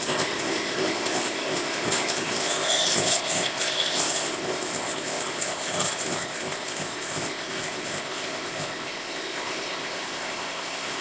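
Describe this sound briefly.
Electric hand mixer running, its beaters whipping cream cheese frosting and clattering in a glass bowl.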